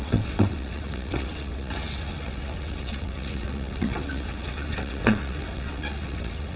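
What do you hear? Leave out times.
Steady low hum of a live sound-system microphone with scattered knocks and clicks from the lectern microphone and lectern being handled.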